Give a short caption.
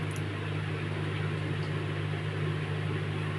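Steady low hum that does not change, with faint rustling and small ticks of thread and cloth as a thick quilt of old clothes is hand-stitched with a long needle.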